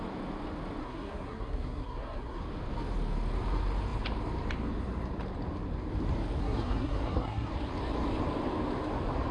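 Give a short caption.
Steady rumble and rush of a mountain bike being ridden along a city street, tyres on the road and air past the microphone, with a few short clicks and rattles from the bike.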